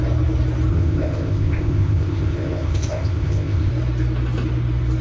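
Steady low mechanical hum, with a few faint clicks and taps as the vanity light fixture is handled overhead.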